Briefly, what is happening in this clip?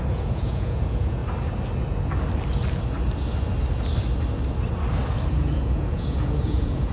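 Dressage horse trotting on soft sand arena footing, the hoofbeats dull and faint over a steady low rumble, with a few faint bird chirps.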